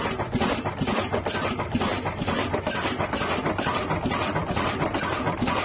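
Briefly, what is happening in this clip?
Old stationary horizontal diesel engine of the Ruston Hornsby pattern, a 20 hp, 300 rpm Saeed Brothers (Lahore) build with a heavy flywheel, running steadily at working speed with an even, rapid mechanical beat.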